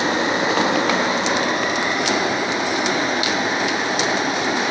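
Red peppers crackling and popping as they roast in the turning mesh drum of a rotary pepper roaster: sharp, irregular pops scattered over a steady rushing noise.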